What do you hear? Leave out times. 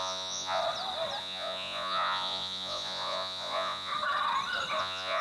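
Pack of beagles baying in chase while running a rabbit, heard from a distance as many overlapping voices with no break. A steady high insect drone runs underneath.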